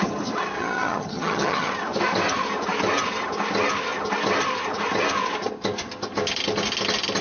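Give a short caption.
Dutra UE-28 tractor's diesel engine starting from cold after glow-plug preheating with no other starting aid.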